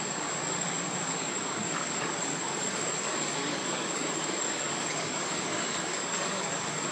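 Steady outdoor insect buzzing, with a constant high-pitched whine over an even background hiss.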